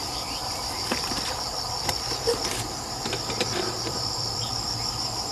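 Steady high-pitched insect chorus, a continuous trill with a slight pulse, with a few faint clicks near the middle.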